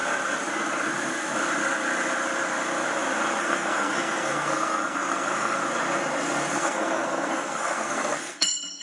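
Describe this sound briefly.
Handheld cordless power tool cutting steel tubing.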